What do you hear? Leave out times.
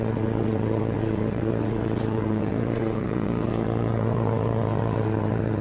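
Lawn mower engine running steadily while cutting grass.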